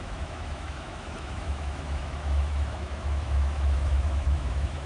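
Steady rush of flowing creek water, with a low rumble underneath that grows louder from about a second in.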